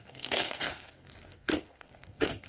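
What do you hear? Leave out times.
Hands squeezing and kneading a large mass of glossy slime: wet, sticky crackling with many sharp pops and clicks as trapped air pockets burst.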